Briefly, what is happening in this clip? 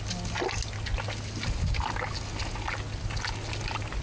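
Hands crumbling wet cow dung into a plastic drum of water, giving soft, irregular splashes and drips.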